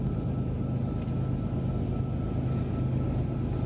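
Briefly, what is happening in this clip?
Diesel locomotives at the head of a freight train running under power as they approach, a steady engine drone that grows gradually louder.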